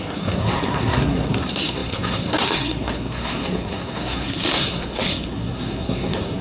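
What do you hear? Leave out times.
Store room tone.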